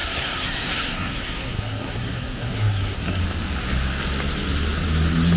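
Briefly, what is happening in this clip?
Cars driving on a wet, slushy winter street: a fading tyre hiss as one car pulls away.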